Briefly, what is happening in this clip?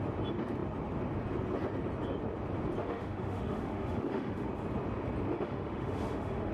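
JR E131 series electric multiple unit running along the line at steady speed: an even rumble of wheels on rail, with a few faint clicks scattered through it.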